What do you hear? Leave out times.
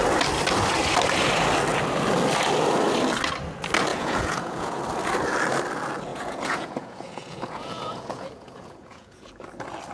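Skateboard wheels rolling on pavement, with sharp clacks of the board hitting the ground scattered through.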